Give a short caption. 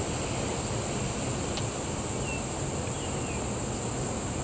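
Steady, high-pitched drone of insects.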